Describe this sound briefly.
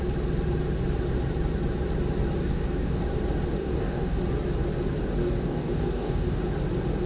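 Steady low drone of engines idling.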